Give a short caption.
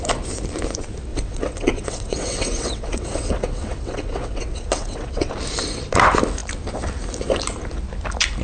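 A person biting and chewing food, with irregular short crunches and clicks throughout.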